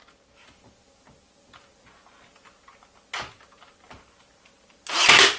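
Ryobi cordless 18-gauge brad nailer firing a brad into MDF: one loud shot lasting about half a second near the end, after a fainter knock about three seconds in.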